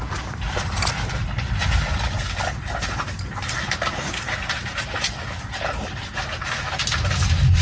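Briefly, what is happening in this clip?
American bully dogs playing and scuffling, panting, with scattered taps and scrapes of paws on the ground.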